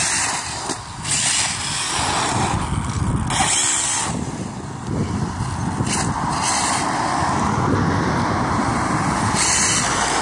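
Brushless electric Hobao Hyper 7 Pro 1/8-scale RC buggy driving on tarmac, its motor whining as it speeds about. A steady rough rumble lies underneath, swelling and easing.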